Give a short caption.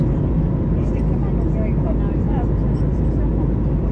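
Steady cabin noise of an Airbus A320neo in flight: its CFM LEAP-1A engines and the airflow make an even rumble with a faint steady tone.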